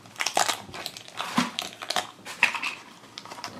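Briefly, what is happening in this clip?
Irregular crinkling and crackling of plastic packaging as a small plastic blind-bag jar is handled and its peel-off lid seal is pulled open by hand.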